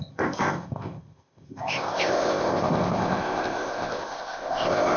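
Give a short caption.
Sewing machine stitching fabric in runs.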